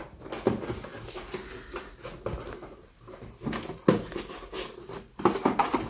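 Cardboard packaging being handled: scrapes, rustles and light knocks as a small black cardboard box is set back into a larger box, with a busier, louder run of knocks and scrapes near the end.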